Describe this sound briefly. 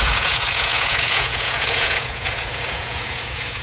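Thin white tissue paper rubbed by hand against a gel printing plate, a dense scratchy rustle.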